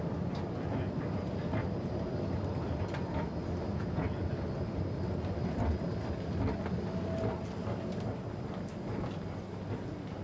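Steady low rumble of an underground MRT station, with escalator running and scattered footsteps and clicks; it eases a little after stepping off onto the concourse.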